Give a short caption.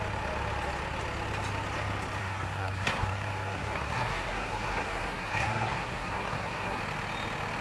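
JCB 3DX backhoe loader's diesel engine running steadily, with a few short knocks.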